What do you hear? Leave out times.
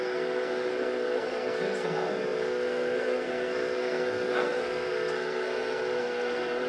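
Steady, unchanging motor-and-pump whine from radio-controlled construction models at work, as a model hydraulic excavator loads gravel into a model dump truck.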